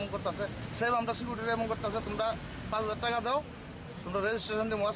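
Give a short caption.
A man speaking.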